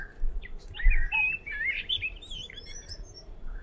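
Songbirds chirping and twittering, a busy run of short warbling notes about a second in, over a faint low rumble.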